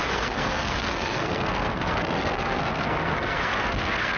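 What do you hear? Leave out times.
Riding on a Honda CB150F motorcycle: wind rushing and rumbling over the microphone, with the engine running steadily underneath.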